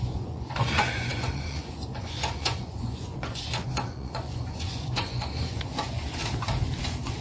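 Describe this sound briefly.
Hand ratchet on a socket extension clicking as it is worked back and forth, loosening a spark plug from the cylinder head: a run of light, uneven ticks.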